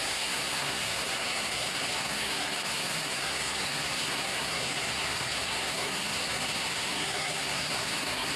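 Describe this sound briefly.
Lego V8 vacuum engine running steadily under suction, a continuous rush of air with a mechanical hum as it drives the crusher.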